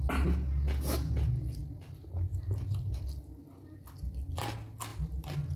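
Close-up biting and chewing of raw vegetables, with crisp crunches in two clusters, near the start and again near the end, over a low rumble.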